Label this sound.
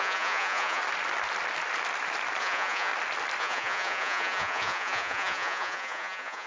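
applause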